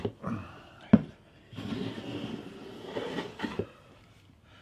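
Metal bench plane being worked along a Brazilian rosewood fretboard: a sharp knock as it is set down, another about a second in, then a rasping stroke lasting about two seconds as it takes a thin shaving, with a couple of knocks near its end.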